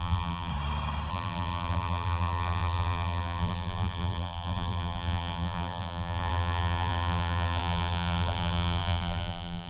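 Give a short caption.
Kubota farm tractor's diesel engine working under load, running steadily.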